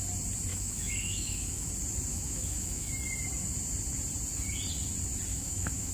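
A steady high-pitched insect drone with a few short bird chirps over it, above a low outdoor rumble.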